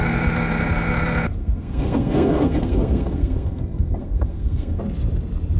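Fishing boat machinery: a steady mechanical hum and whine that cuts off abruptly about a second in, giving way to a low engine-like rumble with a few knocks.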